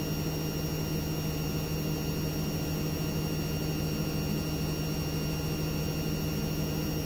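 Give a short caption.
LG WD-10480NP front-loading washing machine on its spin cycle: the drum spinning at a steady speed, giving a steady hum with a thin whine above it.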